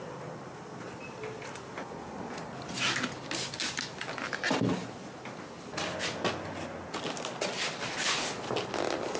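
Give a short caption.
Hands working on a foam RC airplane on a workbench: scattered rustles and clicks as glue is squeezed from a plastic bottle onto the wing and the fuselage is pressed down onto it over a plastic sheet.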